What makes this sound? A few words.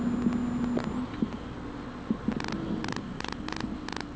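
car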